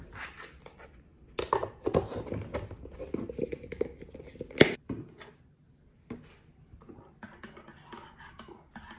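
Close rustling and crinkling of something being handled, ending in one sharp click about four and a half seconds in, followed by quieter scattered handling sounds.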